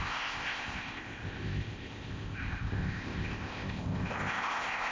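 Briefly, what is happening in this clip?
Skis carving on groomed snow, a swell of scraping hiss with each turn, under wind buffeting the microphone.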